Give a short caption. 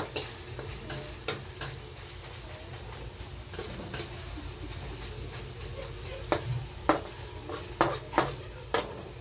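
Shredded chicken sizzling in a wok while a metal spatula stirs it, with frequent sharp clicks and scrapes of the spatula against the pan over a steady frying hiss.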